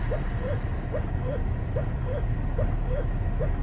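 Double electric breast pump running, its motor cycling in a quick even rhythm of about two and a half strokes a second, alternating two slightly different sounds, over a steady low rumble.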